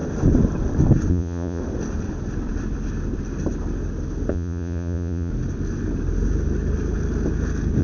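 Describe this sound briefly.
Off-road 4x4's engine running under load, heard from inside the cab on a rough track.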